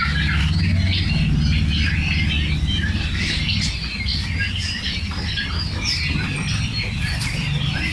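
Farm birds chirping: many short, overlapping calls throughout, over a steady low hum.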